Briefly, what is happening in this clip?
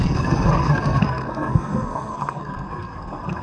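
Scuba diver breathing through a regulator underwater.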